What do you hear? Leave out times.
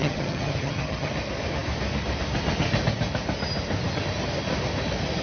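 Freight train cars (boxcars and refrigerator cars) rolling past at close range, steel wheels on the rails making a loud, steady rolling noise.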